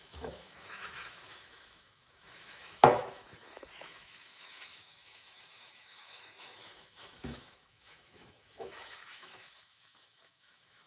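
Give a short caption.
Thin plastic food-prep gloves rustling and squelching as raw sausage meat is squeezed out of its casings, with a handful of sharp knocks against the plastic bowl.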